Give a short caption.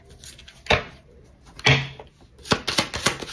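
A deck of reading cards being shuffled by hand.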